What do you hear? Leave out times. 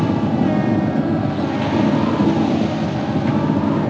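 Eerie dramatic soundtrack: sustained low droning tones under a high, wavering whine that slides up and down again and again.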